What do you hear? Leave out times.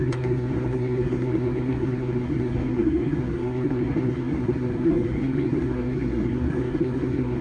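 Steady cabin hum inside a Boeing 787-8 taxiing slowly to the gate, its engines at idle, with several steady tones in the drone.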